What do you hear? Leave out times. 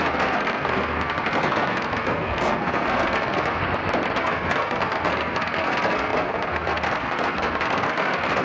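A very long pagara, a string of small firecrackers laid along the street, going off in a dense, unbroken crackle of rapid bangs.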